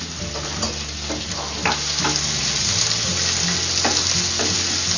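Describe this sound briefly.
Green chillies and chopped onions sizzling in hot oil with mustard seeds and cumin in a non-stick kadai, stirred with a spoon.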